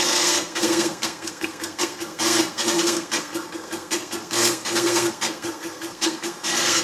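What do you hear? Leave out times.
Calcomp 565 drum plotter drawing, its stepper motors moving pen and drum in rapid runs of steps that make a dense, buzzing chatter.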